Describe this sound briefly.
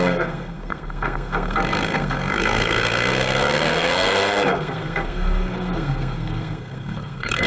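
Demolition derby car's engine, heard close through an open vertical exhaust stack on the hood, revving up and down in repeated surges as the car is driven hard around the arena.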